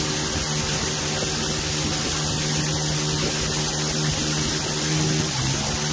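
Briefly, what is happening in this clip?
Rushing shallow river water and wind on the microphone.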